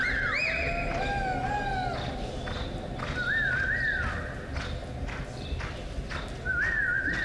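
A horse loping on arena dirt, with faint, regular hoofbeats. Three times a high, wavering whoop rings out, typical of spectators cheering a reining run.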